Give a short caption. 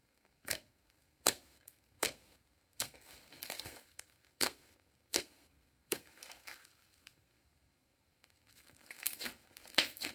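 Brown and blue glossy slime being stretched, pulled apart and squeezed by hand, giving sticky pops and crackles.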